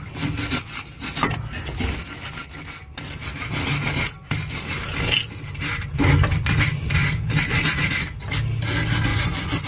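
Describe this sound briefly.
Steel wire brush scrubbing rust off the bolts of an exhaust catalytic converter flange in quick back-and-forth strokes, with a few brief pauses. This is the rusted bolts being cleaned before they are undone.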